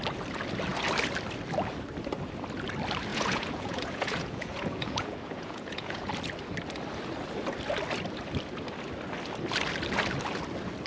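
Wind buffeting the microphone over water slapping and lapping against a small boat, with scattered short sharp splashes or knocks.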